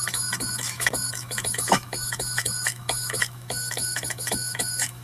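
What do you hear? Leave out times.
Homemade relay-based code practice oscillator buzzing out Morse code, keyed by a homemade clothespin straight key: groups of short and long harsh, buzzy tones with clicks from the key.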